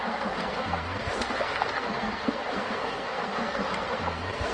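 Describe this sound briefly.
Steady rushing of flowing river water.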